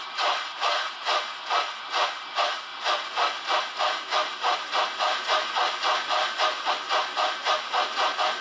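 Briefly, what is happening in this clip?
DCC sound decoder in a Trix model of DB class 01 steam locomotive 01 118 playing steam exhaust chuffs through the model's small speaker.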